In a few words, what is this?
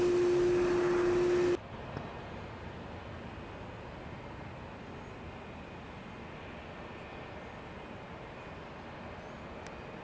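jet engine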